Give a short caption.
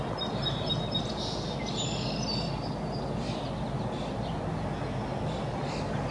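Birds calling in short, scattered chirps over a steady low background hum.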